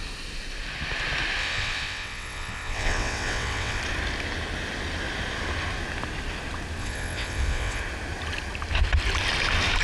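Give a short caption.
Seawater sloshing and rushing around a microphone held at water level in the surf.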